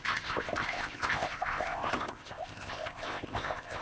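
Cooking oil pouring from a large plastic jug into a big metal wok in a continuous trickling stream, with uneven splashes.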